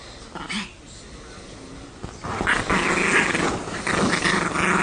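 Chihuahua growling continuously as it goes at a person's hand, starting about two and a half seconds in.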